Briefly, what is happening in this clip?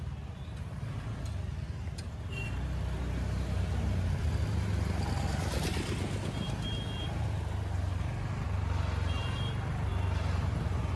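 Busy town traffic heard from a moving two-wheeler, over a steady low rumble of engine and wind.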